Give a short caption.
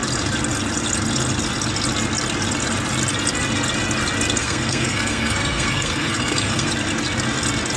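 Steady rushing background noise, like running water, unchanging throughout.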